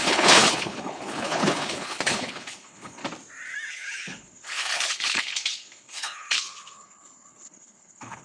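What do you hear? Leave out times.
Metal shovel scraping into a pickup bed of crushed gravel and flinging it out.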